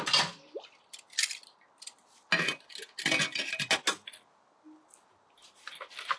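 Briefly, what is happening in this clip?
Metal clinks and clatter of a stainless steel mini keg's lid being fitted and its wire bail clamps snapped shut.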